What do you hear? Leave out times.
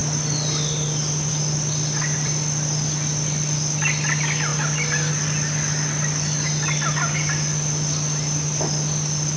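Tropical forest ambience: a steady high insect chorus over a low steady hum.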